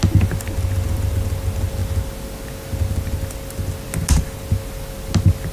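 A few sharp computer mouse and keyboard clicks, the loudest about four seconds in, over a low rumble in the first two seconds and a faint steady hum.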